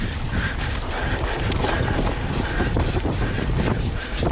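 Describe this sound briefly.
Wind rushing over the microphone, with tyre noise and rattling from a mountain bike rolling down a dirt singletrack; many short knocks and clicks as it runs over the bumpy ground.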